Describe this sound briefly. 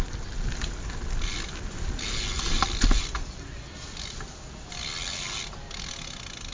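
BMX bike's rear hub ratcheting in rapid fine clicks as the bike coasts, over a low rumble of tyres rolling on concrete.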